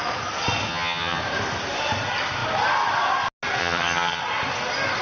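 A basketball being dribbled on a hardwood gym floor under the continuous talking and shouting of a crowd of spectators in a large sports hall. The sound drops out for a split second just after three seconds in, then carries on as before.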